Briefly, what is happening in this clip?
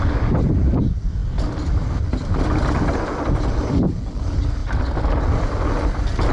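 Mountain bike descending a rough trail, heard from an action camera riding with it: continuous wind rush on the microphone mixed with tyre roar and the rattle of the bike over the ground.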